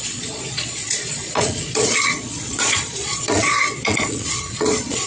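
A wooden spatula stirs and scrapes boiled baby potatoes around a nonstick kadai. The strokes start about one and a half seconds in and come every half second to a second, over a faint sizzle from the pan.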